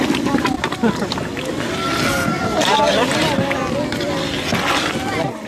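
Low background chatter of several voices, with a few sharp knocks and scrapes of a long metal ladle against a large aluminium cooking pot as a thick pea gravy is stirred.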